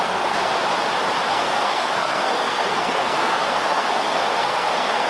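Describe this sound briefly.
Steady rushing of a shallow, rocky creek flowing fast over riffles and around stones.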